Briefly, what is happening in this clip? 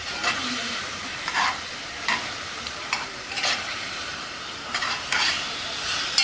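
Chicken pieces sizzling as they fry and brown in burnt sugar in a pot. A spoon stirs them, knocking and scraping against the pot at irregular moments.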